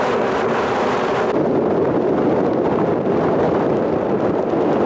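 Loud, steady wind buffeting the microphone, a continuous rushing noise.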